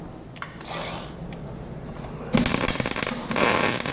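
MIG welder arc crackling and sizzling as a weld bead is run. It starts suddenly about two and a half seconds in, after a quieter stretch with a few faint clicks.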